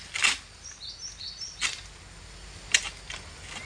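Egrek pole sickle pulled through an oil palm crown, cutting at fronds and fruit-bunch stalks: three sharp cracks spread over a few seconds. Faint bird chirps come in between the first two cracks.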